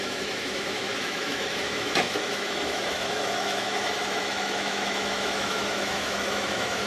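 ILIFE X5 robotic vacuum cleaner running across a wooden floor, its motor and brushes giving a steady whir with a faint hum. Two short sharp knocks stand out, one at the very start and one a little under two and a half seconds in.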